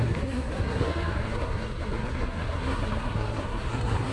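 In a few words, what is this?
truck engine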